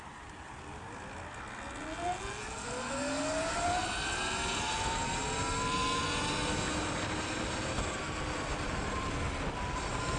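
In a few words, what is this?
electric motorbike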